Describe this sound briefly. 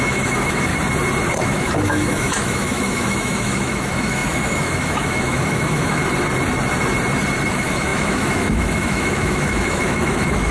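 Two-colour injection moulding machine running through its cycle: a steady loud machine drone with a thin high whine over it, broken by a few short knocks.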